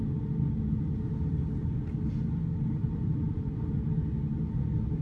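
Steady low rumble and hum of background room noise, with no distinct knocks or impacts.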